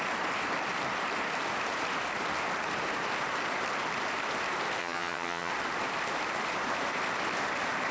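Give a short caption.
Audience applauding, a long steady round of clapping at an even level throughout.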